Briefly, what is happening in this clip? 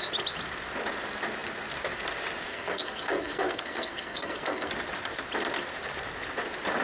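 European goldfinch singing.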